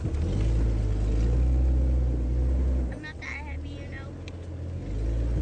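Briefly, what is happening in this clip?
Vehicle engine running at low revs as it crawls along an overgrown trail.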